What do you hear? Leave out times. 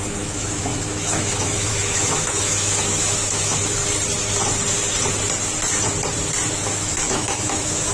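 Chopped onion frying in hot oil in an iron kadai, a steady sizzle, with a metal spatula clinking against a steel plate and scraping the pan as the onion is tipped in and stirred.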